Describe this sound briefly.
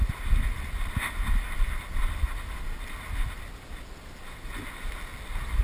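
Wind buffeting the microphone: an uneven low rumble that swells and fades, with a few sharp clicks.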